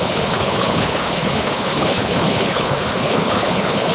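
River rapids: whitewater rushing steadily down a rock chute, with no breaks or distinct splashes standing out.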